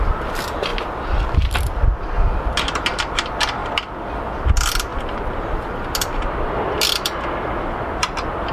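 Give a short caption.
Irregular clicks and light knocks from hands working a bicycle's rear wheel and axle in its dropouts while setting wheel alignment and chain tension.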